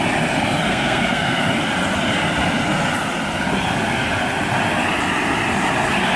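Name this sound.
river rapids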